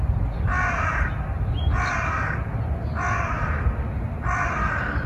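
A crow cawing four times, evenly spaced about a second and a quarter apart, over a low steady rumble.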